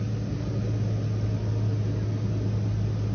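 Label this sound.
engine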